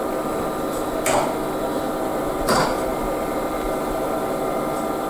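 Two computer keyboard keystrokes, a sharp click about half a second in and another about a second and a half later, over a steady hum from the running 486 PC.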